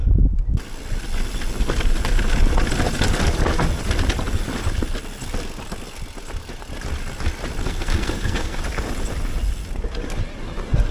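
Mountain bike riding down a rough trail: tyres rolling over dirt and rocks with a steady run of clicks and rattles from the bike. Wind buffets the action-camera microphone, most at the start and near the end.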